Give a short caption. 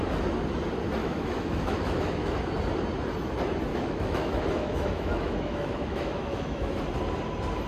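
New York City subway train moving through the station, a loud steady rumble of steel wheels on rail that eases slightly.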